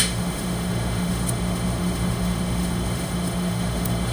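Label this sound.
key cutter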